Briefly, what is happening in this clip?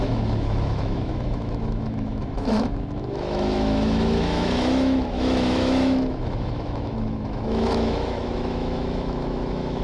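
Ford Mustang race car's engine at racing speed, heard from inside the cabin.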